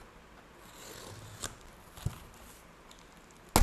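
Scissors slitting the packing tape on a cardboard box, with a scratchy cutting noise and a couple of sharp clicks. Near the end a short, loud burst of noise as the box flaps are pulled open.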